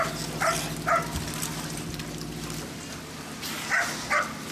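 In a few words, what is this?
dog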